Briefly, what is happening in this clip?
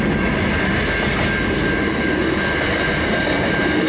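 Freight train hauled by two diesel locomotives.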